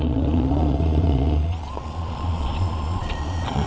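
Sportbike engine running steadily without revving. It is loudest for the first second and a half, then settles a little quieter.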